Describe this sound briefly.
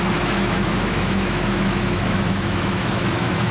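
Passenger ferry Île de Vacances Premier passing close by, its engines running with a steady low hum over the rush of water churned along its hull.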